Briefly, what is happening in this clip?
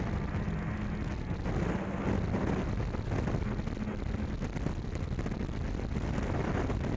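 2010 Polaris Rush 600 Pro-R snowmobile's two-stroke twin engine running under way.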